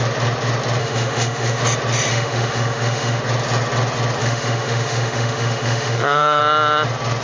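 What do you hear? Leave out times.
A 1971 Westinghouse air conditioner, model SL030COW, running.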